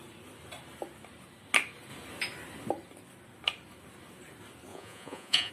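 Wooden rolling pin rolling out paratha dough on a rolling board, with a scattering of sharp, irregular clicks and knocks as the pin and its handles tap the board.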